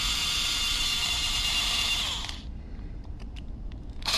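Hobby Details electric hobby screwdriver running steadily as it backs a chassis screw out of the RC crawler, stopping about two and a half seconds in; a few light clicks follow, then the driver starts up again near the end.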